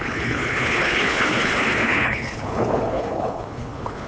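A long draw on a rebuildable dripping atomizer fitted with a cotton-wicked double stove-top wrap coil: a steady hiss of air and firing coil for about two and a half seconds, then a softer, lower breath as the vapour is exhaled.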